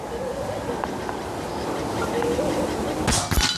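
A Reximex Throne V2 PCP air rifle fires once: a single sharp crack late on. About a third of a second later comes a second sharp smack as the pellet strikes the steel target plate 50 meters downrange.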